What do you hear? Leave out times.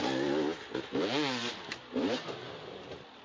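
Hard enduro dirt bike engine revving in short, sharp blips as the bike passes close by.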